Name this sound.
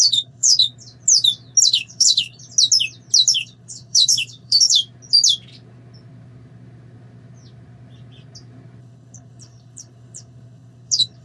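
saffron finch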